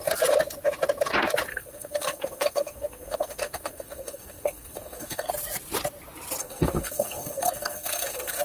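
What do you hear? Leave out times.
Hand cleaning of a bench grinder.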